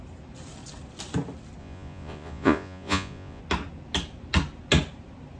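Close eating and table-handling sounds: a run of about eight sharp clicks and smacks, roughly two a second, starting about one and a half seconds in.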